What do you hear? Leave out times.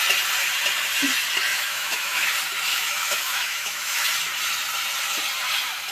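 Chopped taro stems sizzling in hot oil and fried spice paste in a metal kadai, a steady hiss, with a few light ticks of a metal spatula against the pan as they are stirred.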